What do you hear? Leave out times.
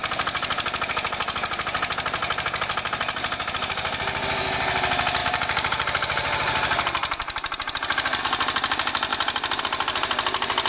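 Small single-cylinder 6.5 hp diesel engine of a walk-behind power tiller running under load while its rotary tines till soil: a fast, steady, knocking chug.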